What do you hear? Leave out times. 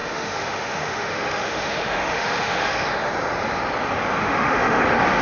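Jet engines of an Airbus A320-family airliner.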